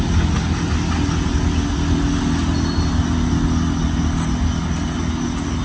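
Steady low rumble of road traffic, with a couple of faint clicks about four and a half seconds in.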